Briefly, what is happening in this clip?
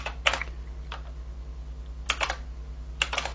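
Computer keyboard keys pressed one at a time in separate clicks and quick pairs at an uneven pace, each press stepping a debugger through the code one instruction at a time. A steady low hum runs underneath.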